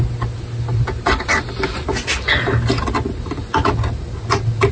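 A small knife blade scraping and ticking at the binding along the edge of a bowl-back mandolin's top, working it loose. The ticks and scrapes come at irregular times over a low steady hum.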